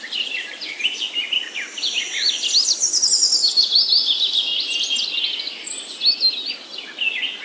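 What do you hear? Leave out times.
Birdsong.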